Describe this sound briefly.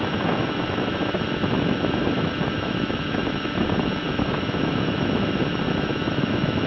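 Onboard sound of an Align 600 R/C helicopter in flight: a steady motor and rotor whine with several held tones.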